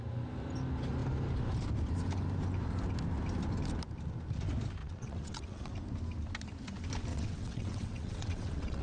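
A car running, heard from inside the cabin: a steady low engine and road rumble, with scattered light clicks and knocks.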